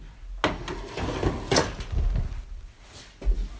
recorded in a house in Austria steps and doors cracking